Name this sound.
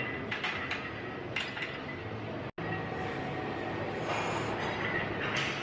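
barbell plates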